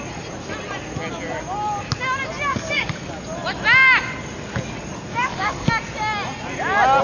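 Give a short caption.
Players and sideline spectators shouting across a grass soccer field: short calls rising and falling in pitch, heard at a distance.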